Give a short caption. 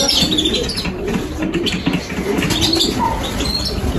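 Pigeons cooing in a low, continuous murmur, with many short high chirps scattered over it.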